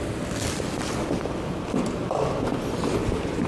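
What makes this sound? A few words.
drive belt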